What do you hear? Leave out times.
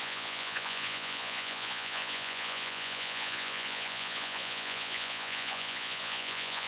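A stream running over rocks: a steady, unchanging rush of water with fine splashing.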